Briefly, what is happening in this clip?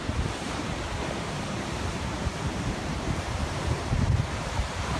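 Sea surf breaking and washing against black lava cliffs, heard as a steady rushing.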